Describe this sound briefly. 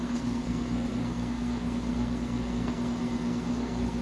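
Steady low background hum with one constant tone, even throughout.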